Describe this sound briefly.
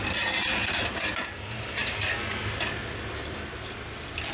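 Wet splashing and scraping as fried boondi are scooped with a perforated metal ladle and dropped into sugar syrup in a steel pot. A steady hiss runs underneath.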